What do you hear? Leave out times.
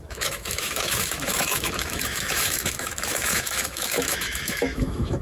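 Plastic sausage packaging crinkling and rustling as it is opened and the sausages are handled, with scattered clicks and a few low knocks as they are laid into the air fryer basket.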